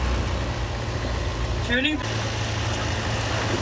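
Engine of an open sightseeing boat running with a steady low hum under a hiss of wind and water. A guide's voice briefly says one word about halfway through.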